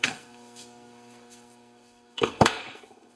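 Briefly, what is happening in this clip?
A couple of light knocks.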